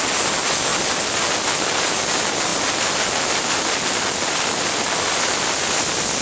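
Compressed-air blow gun giving a loud, steady hiss as it blasts air onto a freshly MIG-welded sheet-steel seam, cooling the weld so the panel doesn't distort from the heat.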